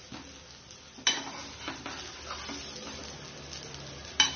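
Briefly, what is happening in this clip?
Vegetable pancake sizzling in oil on a hot tawa, with a slotted stainless steel spatula scraping and knocking against the pan several times as the underside is checked before flipping.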